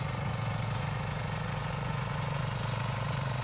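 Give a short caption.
Single-cylinder diesel engine of a two-wheel walking tractor (power tiller) running steadily as it pulls a loaded trailer cart.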